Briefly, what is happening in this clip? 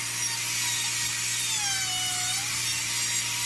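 Electric die grinder running at high speed and carving wood, a steady high whine whose pitch dips each time the bit bites into the wood.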